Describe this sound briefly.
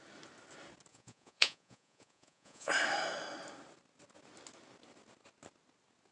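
Small clicks of metal and hard plastic as a brush handle presses the firing-pin retaining pin into an AK-47 bolt.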